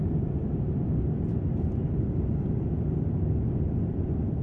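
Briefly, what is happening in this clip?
Steady, loud low rumble of a Boeing 787-9's jet engines and rushing air, heard inside the passenger cabin.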